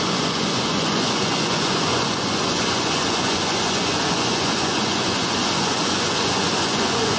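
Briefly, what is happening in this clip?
Fast-flowing river rushing over rocks and small cascades in white water, a steady roar with no change.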